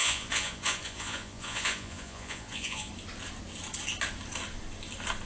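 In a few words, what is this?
handled device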